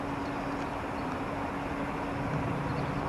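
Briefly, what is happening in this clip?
Railway station ambience: a steady hum and a low rumble from a distant approaching electric train.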